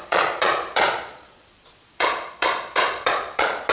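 Chalk clicking against a blackboard as short strokes are written. There is a quick run of three taps, a short pause, then another run of about six taps, roughly three a second.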